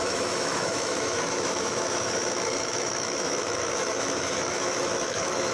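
Visutec VS6040 laser cutter running while it cuts masked acrylic: a steady whir and hiss with a thin, steady high whine.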